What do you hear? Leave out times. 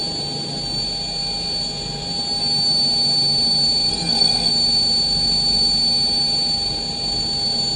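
Eurocopter Tiger helicopter heard from inside the cockpit: a steady high turbine and gearbox whine with several fixed tones over a rumble.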